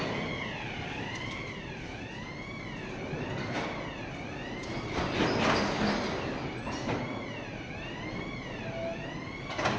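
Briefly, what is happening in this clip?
Coal wagons moving slowly through a wagon tippler, with a warbling warning siren going the whole time.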